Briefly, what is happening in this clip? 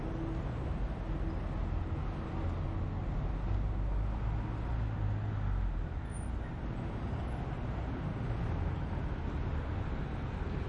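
Busy street traffic.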